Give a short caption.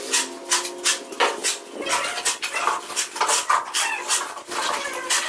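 Hand trowel clinking and scraping on the wet cement screed in quick, uneven strokes.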